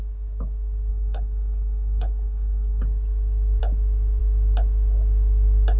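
Computer mouse clicking: single sharp clicks roughly once a second at an uneven pace, over a low steady hum.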